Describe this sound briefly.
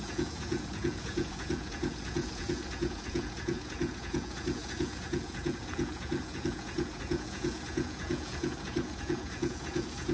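High-pressure washer running.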